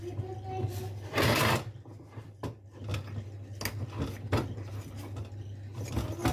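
A spoon clicking and scraping against a small ceramic bowl while softened butter is mixed with seasonings, with one louder scrape or bump about a second in and a few sharp clicks after it.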